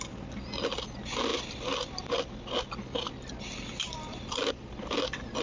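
A person biting and chewing crisp fried food close to the microphone: irregular crunches several times a second with wet mouth sounds between them, over a low steady hum.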